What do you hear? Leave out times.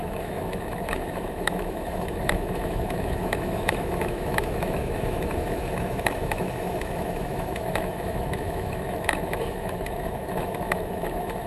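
Ride noise from a bicycle-mounted action camera: tyres rolling on pavement with a steady rumble and frequent small clicks and rattles over bumps, with motor traffic passing alongside.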